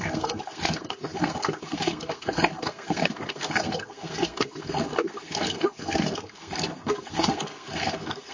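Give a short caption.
Traditional rope-pulled wooden churn spinning back and forth in a clay pot, the liquid inside sloshing and splashing in a rhythmic run of strokes as milk is churned for butter.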